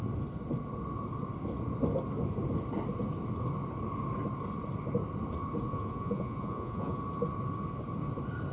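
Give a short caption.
Thunderbird limited express electric train running at speed, heard from inside the passenger car: a steady rumble of wheels on the rails with scattered clicks from the rail joints.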